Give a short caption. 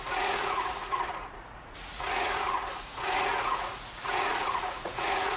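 Airless paint sprayer spraying paint onto deck boards.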